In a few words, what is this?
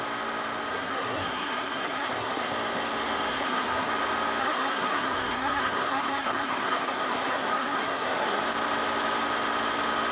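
hum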